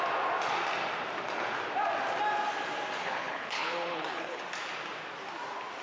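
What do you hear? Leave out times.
Ice hockey play in a rink: voices shouting and calling across the ice, with a few sharp knocks of sticks and puck.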